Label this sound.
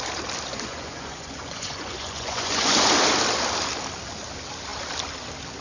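waves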